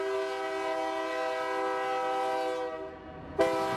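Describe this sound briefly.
Rolling noise of a passing freight train.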